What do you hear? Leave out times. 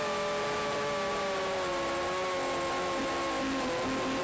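Radio-control model plane's motor and propeller, heard from its onboard camera: a loud, steady whine with several overtones, its pitch wavering and dipping slightly as the throttle changes, over a steady hiss.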